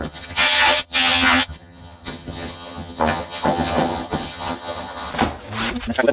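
A brief pitched vocal sound from a man, about a second long, near the start, followed by a few seconds of faint, irregular rustling and small knocks of handling.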